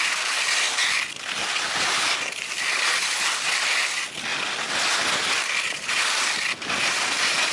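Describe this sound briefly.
Skis scraping and hissing over packed snow through a run of linked turns.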